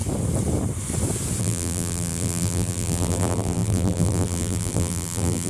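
Strong storm wind gusting and buffeting the microphone, a loud rumbling noise that rises and falls with the gusts; about half a second in, a steady high hiss joins it.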